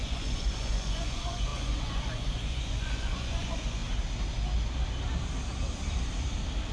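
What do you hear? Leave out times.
Outdoor walkway ambience: indistinct chatter of people walking along, over a steady low rumble.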